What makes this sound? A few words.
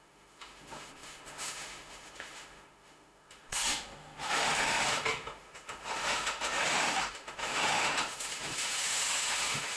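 sewing machine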